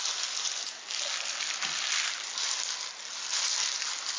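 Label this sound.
plastic gloves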